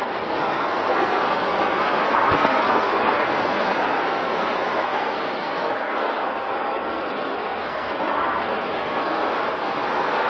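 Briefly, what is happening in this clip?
Wind rushing over the microphone of a camera mounted on a flying Mini Talon RC plane.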